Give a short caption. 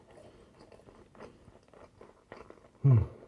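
Close-miked chewing of a soft, saucy multi-patty beef burger (a Burger King Stacker 4 Whopper): wet, smacking mouth sounds with small crunches.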